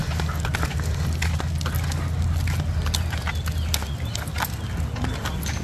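Wheels of a pushed stroller wagon rolling on asphalt, a steady low rumble, with footsteps and irregular light clicks and rattles from the wagon.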